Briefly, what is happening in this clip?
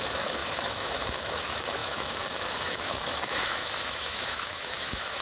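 Dung beetles sizzling in hot oil in a steel wok while a spatula stirs them.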